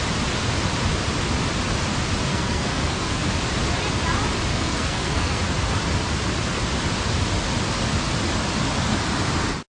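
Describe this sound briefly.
Steady rush of a waterfall cascade pouring over rocks.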